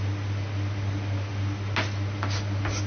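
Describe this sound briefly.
Kitchen knife finely chopping fresh herbs on a cutting board.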